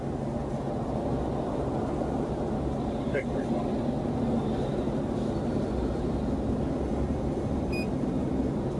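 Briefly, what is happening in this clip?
Steady rumble of highway traffic passing close by, with a low engine hum underneath.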